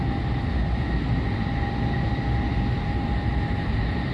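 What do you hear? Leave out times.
Cabin noise inside an N700S Shinkansen train running at speed: a steady rumble with a faint high whine that slowly rises in pitch.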